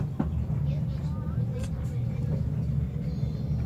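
Steady low rumble of a moving passenger train heard from inside an open-plan sleeper carriage, with two short knocks near the start.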